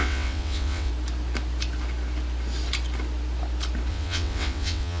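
Low steady hum with about a dozen faint, irregular clicks scattered through it.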